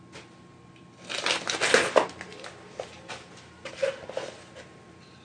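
Cardboard mailing box and paper packing being handled and rummaged through, making crinkling and rustling. A burst lasting about a second and a half starts about a second in, and a shorter one comes near four seconds in.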